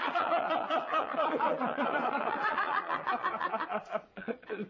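Hearty laughter, a quick run of chuckling that dies away near the end.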